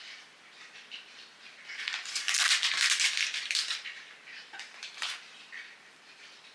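Dry shredded kelp (tororo kombu) being pulled apart by hand and its plastic packet handled: faint rustling and crackling, with a louder spell of crinkling from about one and a half to three and a half seconds in, then a couple of small clicks.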